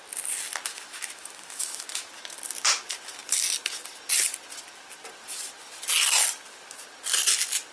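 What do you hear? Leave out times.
Paper-cup mold crinkling and tearing as it is peeled off a baked cupcake, in scattered short bursts.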